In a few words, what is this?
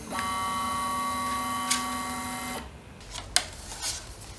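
3D printer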